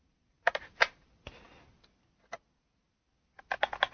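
A few sharp clicks and taps from hands handling small tools and parts on a workbench, then, near the end, a quick run of small clicks, several a second.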